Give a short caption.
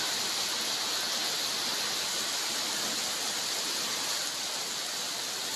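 Heavy rain pouring steadily, a dense even hiss with no let-up.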